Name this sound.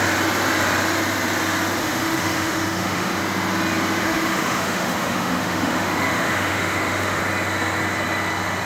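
motor grader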